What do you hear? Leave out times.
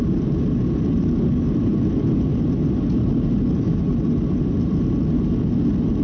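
Boeing 737-700's CFM56-7B jet engines at high power heard from inside the cabin during the takeoff roll.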